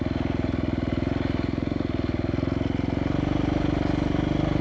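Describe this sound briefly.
Single-cylinder four-stroke engine of a 2015 Husqvarna FE350 dirt bike running while ridden along a trail.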